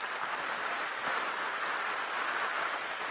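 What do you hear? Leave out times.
Steady wash of wind and choppy waves on open lake water, an even hiss with no single loud event.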